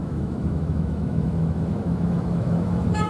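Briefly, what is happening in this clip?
A diesel-electric locomotive drawing a passenger train slowly into a station, its engine a steady low drone that grows a little louder as it approaches.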